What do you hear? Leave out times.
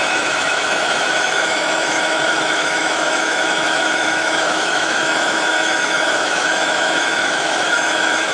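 A small electric motor-driven craft tool running steadily.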